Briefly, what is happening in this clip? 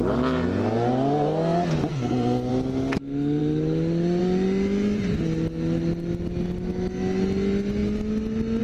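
Suzuki GSX650F inline-four motorcycle engine accelerating through the gears, its pitch climbing and dropping back a little at each upshift.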